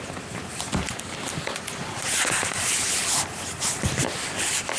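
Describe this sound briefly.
Handling noise as a webcam is picked up and carried: a string of sharp clicks and knocks with rustling and rubbing in between.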